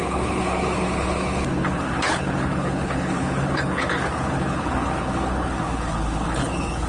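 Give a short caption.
Diesel engine of a wheeled knuckleboom log loader running steadily as it handles logs.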